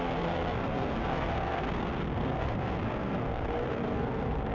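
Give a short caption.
Honda CRF150 dirt bike's single-cylinder four-stroke engine running hard under racing throttle, heard loud from on board. Its pitch rises and falls as the rider works the throttle and gears.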